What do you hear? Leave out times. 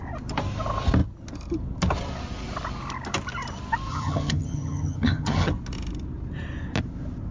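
Wild turkeys calling with short clucks and yelps close beside an idling car, over the engine's low steady hum.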